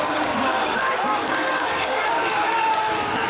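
Crowd of racetrack spectators shouting and cheering over one another, with a quick run of sharp ticks through most of it.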